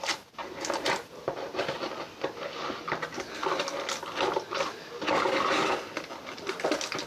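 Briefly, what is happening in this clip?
Cardboard toy box and its packaging insert being handled: irregular rustling, scraping and small taps, with a few sharper clicks.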